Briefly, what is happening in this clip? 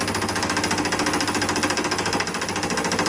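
Metal clicks and small knocks as a hex key tightens fittings into an aluminium extrusion.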